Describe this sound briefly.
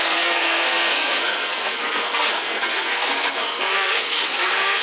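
Subaru Impreza WRX STI rally car's turbocharged flat-four engine, heard inside the cabin, driven hard on a snowy stage.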